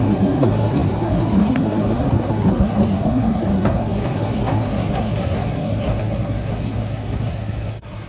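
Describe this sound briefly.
Miniature railway train departing.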